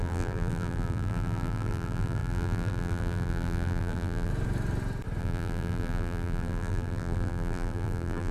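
Royal Enfield Hunter 350's single-cylinder engine running steadily under way, with a rapid, even exhaust beat.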